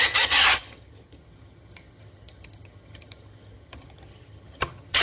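Quick runs of sharp clicking from a hand tool driving the bolts into a Stihl MS200T chainsaw's housing, in a cluster at the start and another near the end, with a few faint clicks between.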